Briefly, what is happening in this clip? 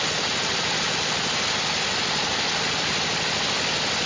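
Band sawmill running with a steady drone while its vertical blade saws through a log of weru (Albizia procera) wood.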